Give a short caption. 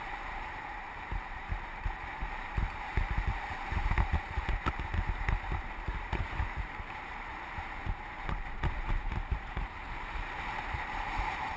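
Mountain bike rolling fast down a dirt trail, heard from a helmet camera: wind buffeting the microphone in a gusty low rumble, over the hiss of tyres on gravel and the rattle of the bike.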